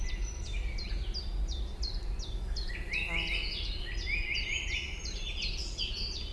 Bratislava, Slovakia - Evening birdsongs in Little Carpathians forest
Part of bird evening chorus in forest (deciduous| in Small Carpathian mountains near Bratislava.